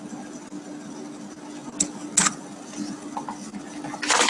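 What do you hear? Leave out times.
Scattered sharp clicks and a few short rustling noises from someone working a computer, over a faint steady hum, picked up by a webinar microphone.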